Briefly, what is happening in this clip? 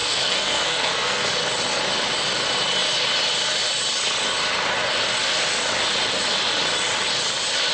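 Airbus H135 (Eurocopter EC135) helicopter running on the ground with its rotor turning: a steady rushing hiss of the turbines and rotor with a thin high whine.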